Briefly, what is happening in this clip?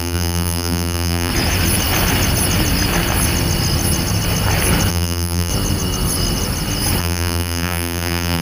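Night insects such as crickets chirping steadily in high, pulsing trills. Scattered soft knocks and rustles are heard.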